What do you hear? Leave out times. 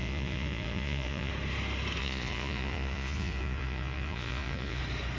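Mahindra Maxximo mini truck's two-cylinder diesel engine and road noise heard from inside the cab while driving: a steady low rumble with a faint steady whine above it.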